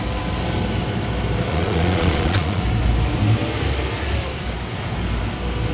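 Towboat's engines running steadily under load while towing a large yacht, a low rumble mixed with the rush of the wake.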